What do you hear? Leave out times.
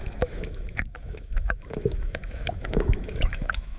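Water gurgling and sloshing around a camera moving underwater and at the surface, with many irregular clicks and knocks.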